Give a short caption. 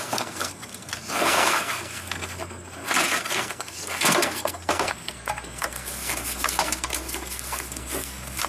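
Window air-conditioner unit being taken apart by hand for scrap: irregular metal knocks, clanks and rattles of parts being struck and pried loose.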